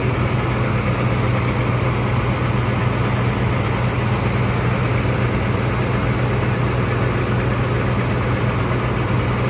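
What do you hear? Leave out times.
Bus diesel engine idling steadily, a deep, even hum that holds unchanged throughout.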